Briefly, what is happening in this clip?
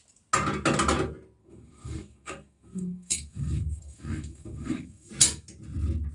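An old metal sink siphon being unscrewed and worked loose by hand, giving scraping and rubbing of metal on metal with a couple of sharp knocks.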